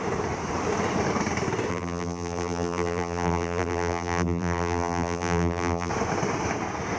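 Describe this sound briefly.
ALCO diesel locomotive hauling a passenger express past at speed.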